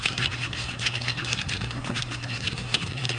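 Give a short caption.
An African pygmy hedgehog chewing live mealworms and beetles: a fast, irregular, crunching crackle of small wet clicks.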